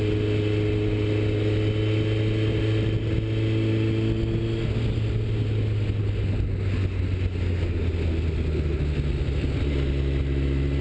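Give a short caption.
Sport-touring motorcycle engine running under way, heard from the rider's own bike, over a steady rush of wind and road noise.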